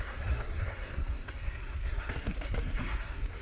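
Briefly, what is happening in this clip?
Mountain bike riding a rough dirt trail, with wind rushing over the microphone and the frame and tyres clattering with many quick knocks and rattles.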